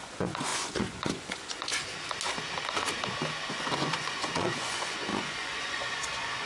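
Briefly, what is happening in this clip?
Irregular taps, knocks and scrapes on a sweet tub as a hand handles it and a small furry pet noses at it.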